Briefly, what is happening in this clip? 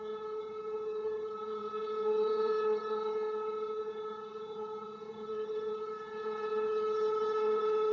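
Federal Signal Thunderbolt 1000 rotating civil defence siren sounding a steady single-pitched alert tone during a test.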